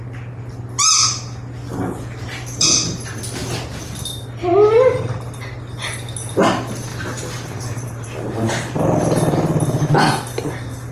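Small dogs playing over a plush toy: two short, high-pitched yelps, a rising whine about four and a half seconds in, and a low growl about eight and a half seconds in.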